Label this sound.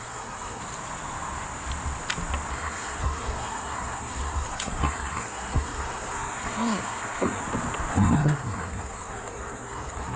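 insects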